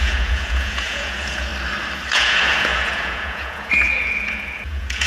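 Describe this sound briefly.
Ice hockey play heard from behind the goal: skate blades scraping on the ice, with sharp clacks of sticks and puck echoing in the rink.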